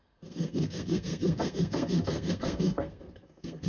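Small folding hand saw cutting through a split log in quick rasping back-and-forth strokes, about five a second. The strokes stop briefly just after the start and again for under a second about three seconds in, then carry on.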